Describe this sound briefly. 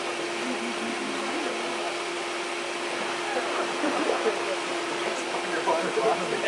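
Outdoor swimming-pool background: a steady low hum with a rushing noise, under faint distant chatter of swimmers.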